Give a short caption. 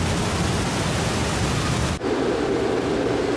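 A steady, even rushing hiss of outdoor noise.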